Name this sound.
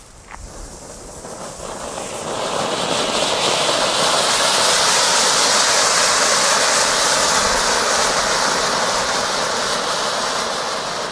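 firework fountain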